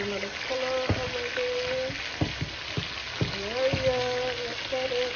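Chuck roast searing in hot oil in a metal pot: a steady sizzle, with a few short squeaky tones and knocks as the meat is turned with a fork.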